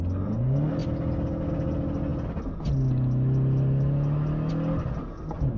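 Volkswagen Polo's 1.6 TDI four-cylinder diesel, fitted with a hybrid turbo, under full throttle on a 0-100 km/h acceleration run. The engine note climbs sharply about half a second in, then drops at a gear change about two and a half seconds in, pulls again, and drops at a second shift near the end.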